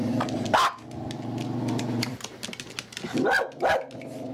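Two small dogs play-fighting: a steady low growl, broken by a sharp yap about a second in and two more past the middle.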